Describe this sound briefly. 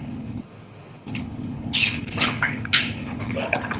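Soft rustling and light taps of a photo book's pages being turned and handled, over a low steady hum.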